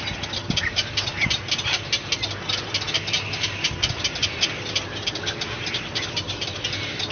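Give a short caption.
Dense, rapid ticking and chattering bird calls, with a few short higher calls standing out.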